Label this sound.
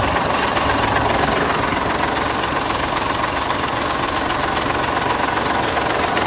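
truck engine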